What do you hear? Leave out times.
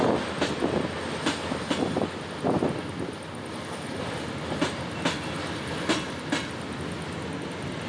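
Passenger train coaches rolling steadily across a railway bridge: a continuous wheel-on-rail rumble with repeated sharp clicks, often in quick pairs, as wheelsets cross rail joints.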